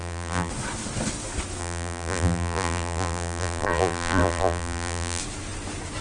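Laundry basket knocking and scraping against a tiled floor as it is handled and tipped over, a string of irregular short knocks, the loudest cluster past the middle.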